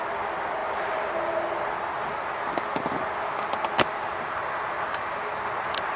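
PVC faux-leather jacket burning in open flame: a steady rush of fire with sharp crackles and pops. The loudest pop comes about four seconds in, and there is a quick cluster of pops near the end.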